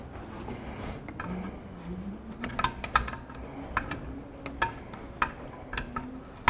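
Spanner working the 5/8 in injector pipe nuts on a Ferguson 23C diesel engine's cylinder head: light rubbing at first, then from about two and a half seconds in, sharp metallic clicks, often in pairs, every half second to a second as the nuts are loosened.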